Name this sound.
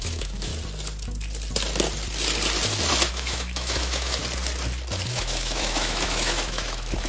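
plastic wrap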